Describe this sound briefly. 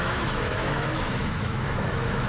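Car engine running hard at high revs, heard from inside the cabin.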